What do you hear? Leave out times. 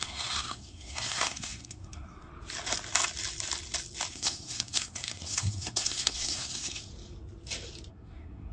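Crinkling and rustling of two silica gel desiccant packets being handled in gloved fingers, with many small crackles, in two long spells.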